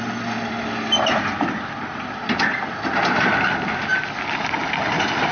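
Pickup truck towing an empty gooseneck flatbed trailer, its engine running steadily as it pulls across the road, with a few knocks and rattles from the rig.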